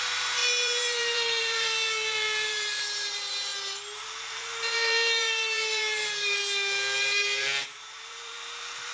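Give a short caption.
Dremel rotary tool with a diamond cut-off wheel grinding through a zeolite rock. It starts with a high motor whine that sags and wavers in pitch each time the wheel bears into the stone, over three long spells.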